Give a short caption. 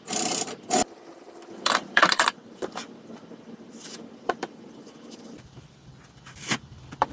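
Sewing-table handling sounds: sharp clicks.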